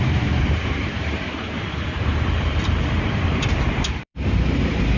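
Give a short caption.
Steady street traffic noise, a low rumble of passing vehicles that swells and eases.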